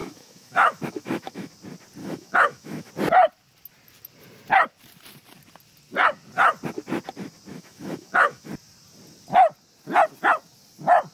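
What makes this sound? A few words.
dog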